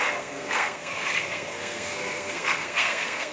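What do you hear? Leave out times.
Water jets of an automatic bike wash spraying: a steady hiss with irregular louder surges, over a faint steady hum.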